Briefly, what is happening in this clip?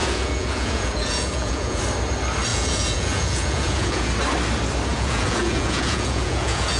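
Locomotive air horn blowing the grade-crossing signal: two long blasts, a short one and a final long one, over the low rumble of the train. After the horn stops, the train's wheels rumble and click over the rail joints as it rolls by.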